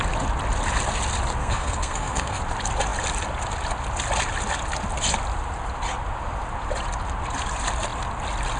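Dog splashing and pawing at the water in a shallow plastic paddling pool, water sloshing with scattered sharper splashes, over a steady low rumble.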